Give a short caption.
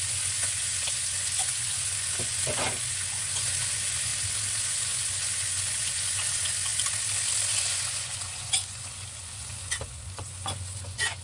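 Beef chunks sizzling in a stainless-steel wok.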